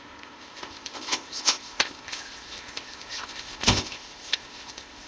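Scattered clicks and taps of plastic DVD cases being handled, with one louder knock about three and a half seconds in.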